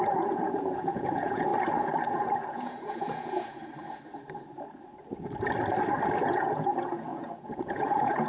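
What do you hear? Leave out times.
Scuba diver breathing through a regulator underwater.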